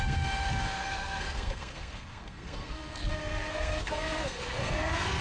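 Reely Mini Mono RC speedboat's brushless electric motor whining as the boat runs across the water. Its pitch holds steady at first, drops about halfway through and climbs again near the end, over bursts of low rumble.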